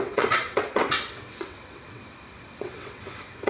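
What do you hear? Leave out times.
Close-up eating sounds.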